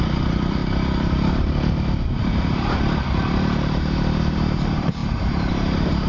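Voge 300 Rally's single-cylinder engine running steadily under way off-road, with the bike's clatter and a few knocks from the rough, stony track.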